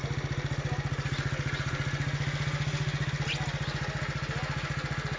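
Small motorcycle engine running at a steady cruising speed, an even low pulsing that holds throughout, heard from the rider's seat.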